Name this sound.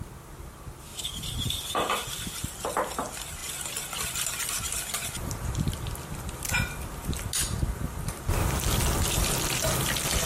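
whisk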